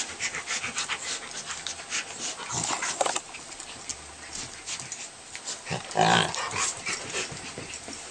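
A beagle puppy and a Rottweiler play-wrestling: rapid scuffling and panting, with one short loud cry from a dog about six seconds in.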